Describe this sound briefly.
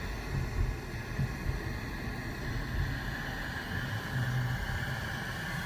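Engine and road noise of a moving car, heard from inside the cabin: a steady low rumble whose pitch shifts up and down as the car slows and speeds up.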